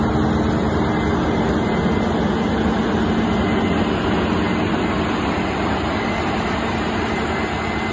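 Oxbo 6165 self-propelled pea harvester at work: a steady drone of its diesel engine and harvesting machinery, slowly fading over the seconds.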